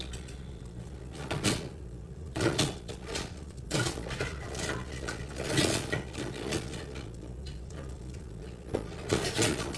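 Kitchen utensils and dishes clinking and clattering off and on, a handful of separate knocks spread out, over a steady low hum.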